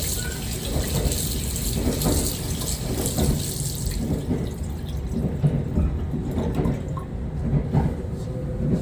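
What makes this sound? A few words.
water tap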